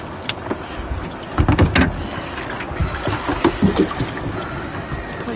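Set net being hauled by hand over the side of a small boat: scattered knocks and rattles of mesh, floats and seaweed against the hull, with a cluster of sharp knocks about one and a half seconds in.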